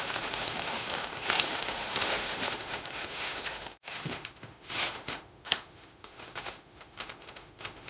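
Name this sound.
wrapping paper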